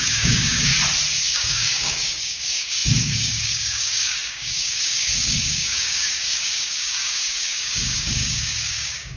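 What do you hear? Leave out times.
Sandpaper rubbed by hand over dried wall putty on the walls and ceiling, a steady scratchy hiss, with occasional dull bumps.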